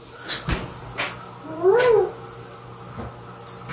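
A house cat meows once, a single rising-and-falling call about two seconds in. Before it come a few soft clicks as the oven door is opened.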